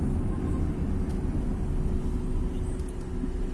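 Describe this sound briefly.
Steady low rumble of a car's engine and tyres on the road, heard from inside the moving car, with a faint steady hum.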